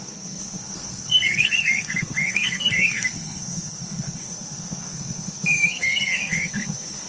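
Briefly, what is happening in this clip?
Streamer-tailed tyrants calling in bursts of loud, sharp, arched notes.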